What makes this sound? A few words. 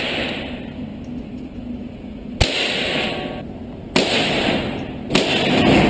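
gunshot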